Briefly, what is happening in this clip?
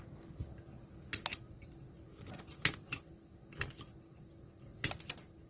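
Flush cutters snipping excess component leads off the back of a soldered circuit board: about half a dozen sharp snips, irregularly spaced.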